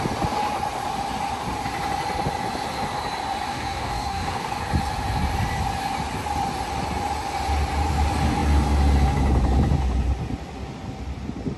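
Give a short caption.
JR Freight EF210 electric locomotive and its long container freight train passing through without stopping.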